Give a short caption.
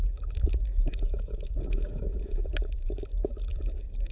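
Water bubbling and gurgling, with many small irregular clicks over a steady low rumble.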